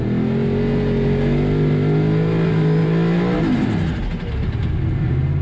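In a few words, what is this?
car engine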